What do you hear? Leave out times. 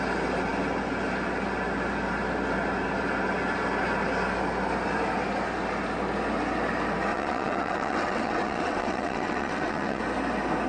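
Steady rushing noise with a low hum.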